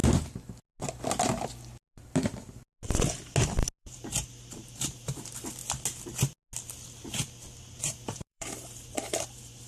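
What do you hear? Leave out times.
Clear plastic slime tubs and lids handled with gloved hands.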